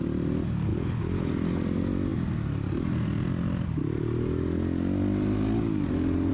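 Dirt bike engine running under way, heard from on the bike, its revs rising and dropping several times as the rider works the throttle and gears.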